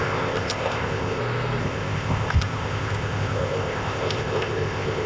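Steady low hum and hiss of background noise, with a few faint clicks of keyboard keys.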